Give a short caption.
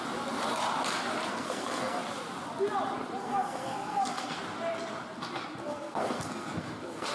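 Indoor ice hockey game heard from the stands: a steady murmur of voices from spectators and players, broken by sharp clacks of sticks and puck.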